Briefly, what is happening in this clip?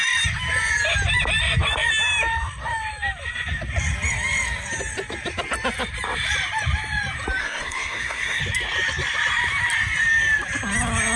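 Tethered game roosters crowing one after another, some far off and some close, with clucking in between.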